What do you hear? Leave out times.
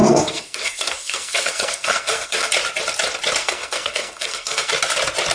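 Wire whisk stirring eggs and sugar in a plastic bowl.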